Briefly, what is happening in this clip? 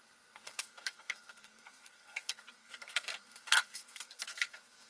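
One-handed plastic bar clamps being set along a glue-up and squeezed tight: scattered quiet clicks and rattles of the clamp triggers and bars against the aluminium frame.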